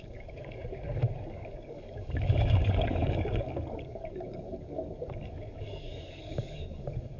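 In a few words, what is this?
scuba regulator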